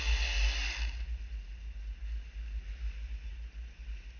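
Low steady rumble of a fishing boat running at sea, under a loud hiss with a faint whistle that cuts off suddenly about a second in.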